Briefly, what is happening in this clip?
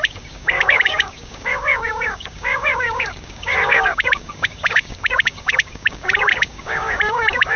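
Rain quail calling over and over in quick clusters of short, sharp notes with brief pauses between them. This is a recorded lure call, played to draw quail in for netting.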